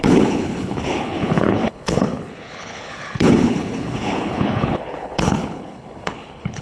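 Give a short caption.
60-gram canister fireworks shells fired one after another from a mortar tube: repeated launch thumps and loud bangs as the shells break overhead.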